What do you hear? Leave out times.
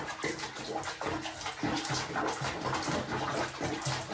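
Water splashing and sloshing in a small plastic tub as a cat moves about in it, with many quick little splashes.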